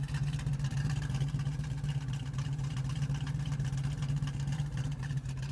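Chevrolet 350 small-block V8 with headers and a dual exhaust idling steadily at the tailpipes, an even rumble with no revving.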